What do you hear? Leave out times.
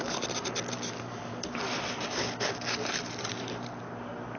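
Shaved and crushed ice being chewed: a few sharp crunches.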